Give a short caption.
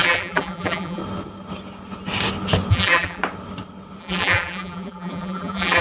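Kitchen knife slicing a carrot into chunks on a plastic cutting board: a dozen or so sharp knocks of the blade striking the board, slow and unevenly spaced.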